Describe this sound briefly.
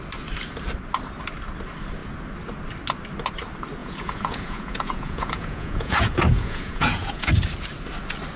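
Irregular metallic clinks and knocks of hand tools and metal parts being handled at an engine's timing-belt tensioner pulley.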